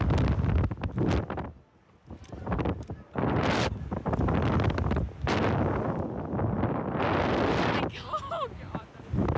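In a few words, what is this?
wind noise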